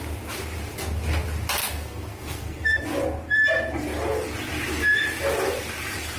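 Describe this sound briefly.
Midea wall-mounted oscillating fan running with a steady low hum.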